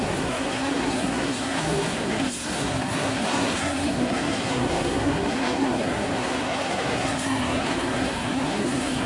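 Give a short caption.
Freight cars of a long CSX intermodal train, flatcars carrying highway trailers, rolling past close by: a steady loud rush of steel wheels on rail with a running clickety-clack.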